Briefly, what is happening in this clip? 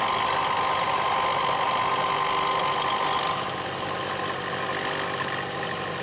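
One-handed cordless reciprocating saws running steadily as their 18-teeth-per-inch metal blades cut through aluminum angle.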